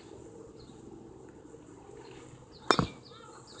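A single sharp crack about three seconds in: a baseball bat hitting a pitched ball.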